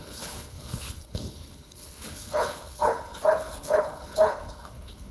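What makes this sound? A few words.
animal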